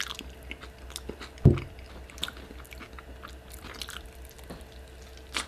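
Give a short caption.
A person chewing a mouthful of carnitas burrito close to the microphone, with many small wet clicks and crisp crunches.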